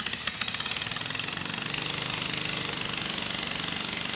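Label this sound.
compressor engine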